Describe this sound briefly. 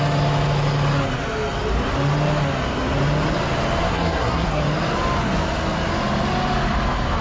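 Heavy snow-removal machinery at work: diesel engines rising and falling in pitch as the machines scrape packed snow and ice off the road.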